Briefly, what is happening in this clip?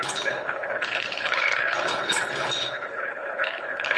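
Painted wooden balls rolling on a wooden marble run, mostly many balls circling together in a wooden bowl funnel: a steady rolling whir and rattle, with clacks here and there as balls knock together and against the wood.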